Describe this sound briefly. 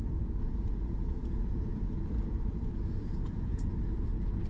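Cabin noise of a Boeing 737-800 rolling on the ground after landing.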